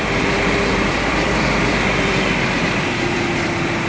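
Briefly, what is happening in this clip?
New Holland T3.75 tractor's 75 hp common-rail diesel engine running steadily, heard from the driver's seat as it comes down a steep, muddy track with a loaded trailer, without strain.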